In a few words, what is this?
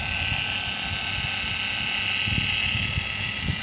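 servo motor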